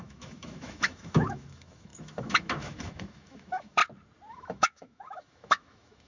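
A turkey pecking at straw on a pickup truck's plastic bed liner, with sharp taps about once a second. A few short soft turkey calls come about four and a half seconds in.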